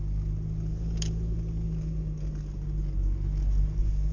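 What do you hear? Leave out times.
UAZ van's engine running under way, heard from inside the cab, its pitch rising and falling several times as the van climbs and changes speed. A few sharp clicks or rattles stand out over the engine.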